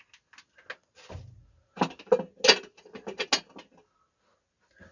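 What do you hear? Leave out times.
Objects knocking and clattering.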